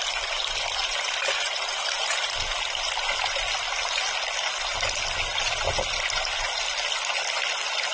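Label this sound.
water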